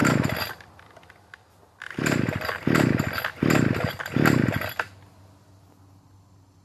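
Blue Max 42.7cc two-stroke string trimmer being pull-started on choke: six short whirring cranks of the engine on the recoil starter, two near the start, then a pause, then four in quick succession, without the engine catching and running.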